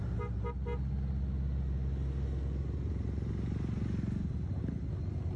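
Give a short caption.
Motorcycles in a group ride, Honda Gold Wing touring bikes among them, passing close by with their engines running steadily.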